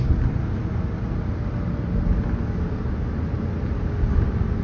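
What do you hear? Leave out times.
2019 New Flyer XN40 bus's Cummins L9N natural-gas engine running as the bus moves slowly, heard from inside the cabin as a steady low rumble.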